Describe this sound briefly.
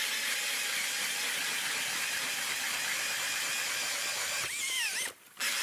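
Cordless drill spinning a hand ice auger through an adapter, drilling a hole in the ice: a steady motor whine over the grinding of the blades.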